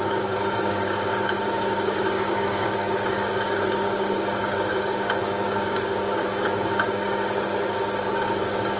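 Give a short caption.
Bench drill press motor running at a steady speed while a small twist drill bores holes into an aluminium heatsink, with faint scraping of the bit cutting the metal.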